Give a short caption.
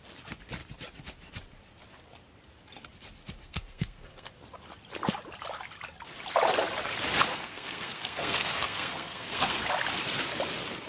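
Shallow muddy water sloshing and splashing around a person's legs as they wade, with scattered clicks and snaps of sticks.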